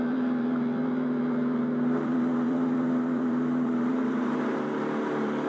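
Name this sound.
engine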